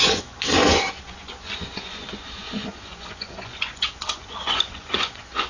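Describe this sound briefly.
Close-up eating sounds.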